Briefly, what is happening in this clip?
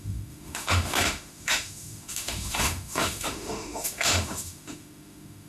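Small clicks and rattles of resin diamond-painting drills and plastic tools being handled and pressed onto the canvas.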